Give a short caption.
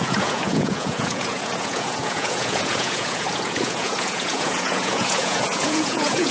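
Floodwater rushing and sloshing close by, a steady wash of water noise.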